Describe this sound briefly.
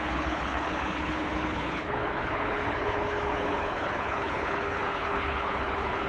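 Steady loud cabin noise of an airliner in flight: engine drone and rushing air.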